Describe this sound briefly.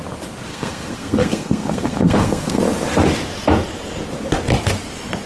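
Irregular soft knocks, taps and rustles on a hard floor, several in a row.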